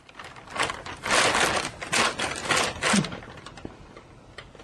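Thin plastic shopping bag crinkling and crackling as a cat shifts about inside it, in a run of crackly bursts lasting about two seconds, then only a few faint crackles.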